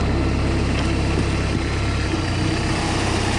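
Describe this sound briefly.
Homemade tractor's engine running steadily, powering a homemade hydraulic log splitter.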